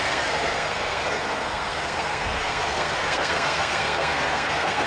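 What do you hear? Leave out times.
Diesel engines of heavy earthmoving machines running steadily, with rattling and clatter over them.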